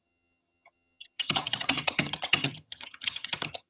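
Typing on a computer keyboard. A rapid run of keystrokes starts about one and a half seconds in, pauses briefly near three seconds, then a second, shorter run follows.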